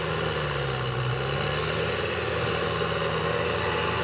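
Kubota M6040SU tractor's four-cylinder diesel engine running under load as the tractor works through deep paddy mud. The engine note dips briefly about a second in, then recovers and holds steady.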